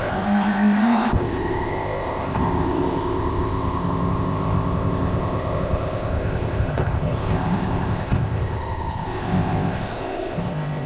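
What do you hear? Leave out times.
Suzuki GSR 750's inline-four engine under way, heard from on the bike. The revs climb.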